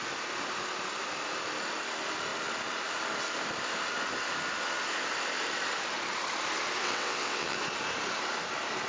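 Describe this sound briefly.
Riding noise from a Honda Cross Cub 110 motorcycle: a steady rush of wind and road noise with the faint hum of its small single-cylinder engine, its pitch drifting slowly with speed.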